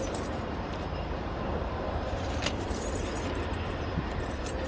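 Diesel locomotives of an approaching freight train running, a steady low rumble, with one sharp click about two and a half seconds in.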